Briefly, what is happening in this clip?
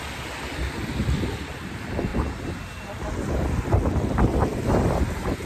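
Wind buffeting the phone's microphone, rising and falling unevenly, over the noise of a city street.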